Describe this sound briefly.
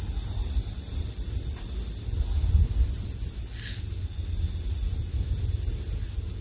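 Crickets and other insects chirping in a steady, pulsing chorus, high-pitched, over a low rumble.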